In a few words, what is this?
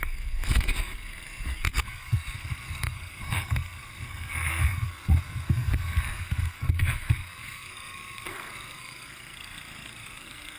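ATV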